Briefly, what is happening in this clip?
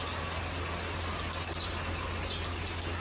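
Steady rain falling: an even hiss, with a low steady drone underneath.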